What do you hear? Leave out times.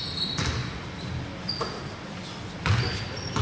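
Basketball bouncing on a hard court with short high squeaks, typical of sneakers on the floor.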